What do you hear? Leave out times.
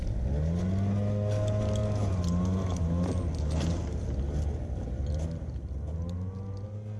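An engine running steadily.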